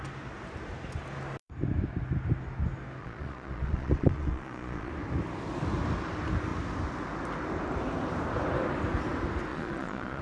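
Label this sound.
wind noise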